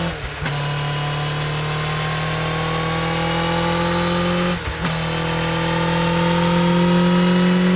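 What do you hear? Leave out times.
Suzuki Hayabusa inline-four accelerating hard through the gears.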